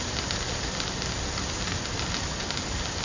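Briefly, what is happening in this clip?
Steady crackly hiss with scattered faint clicks.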